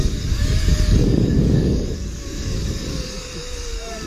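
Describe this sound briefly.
Zip line trolley pulleys running along the steel cable with a whine, and wind rushing over the microphone as the rider picks up speed.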